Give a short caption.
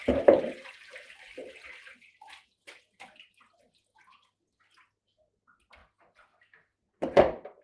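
Kitchen tap running into a plastic colander in a stainless-steel sink as food is rinsed by hand.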